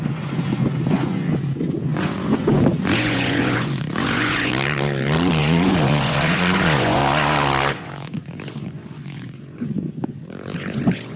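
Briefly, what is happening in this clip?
Dirt bike engine revving hard on a motocross track, its pitch climbing and dropping again and again with throttle and gear changes.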